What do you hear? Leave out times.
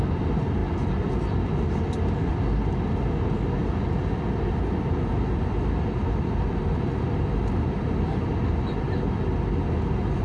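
Steady cabin noise inside an Airbus A319 in flight on its approach: the low, even sound of the jet engines and air rushing past the fuselage, heard from a window seat over the wing, with a faint steady whine above it.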